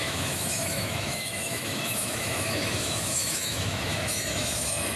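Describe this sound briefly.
Norfolk Southern double-stack intermodal freight train rolling past: a steady rumble of the loaded well cars, with high-pitched wheel squeal and the clicking of wheels over rail joints.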